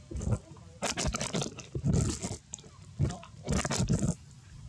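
Irregular crunching and scuffing noises, a string of short bursts with brief gaps between them.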